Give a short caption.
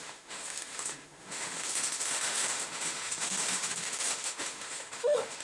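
Clear plastic wrapping on a large stuffed teddy bear crinkling and rustling in irregular bursts as it is dragged and lifted.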